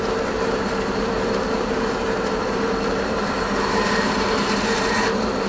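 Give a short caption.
Bandsaw running with a steady hum while cutting red ironbark into woodturning blanks.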